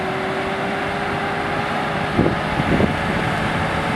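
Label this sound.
car engine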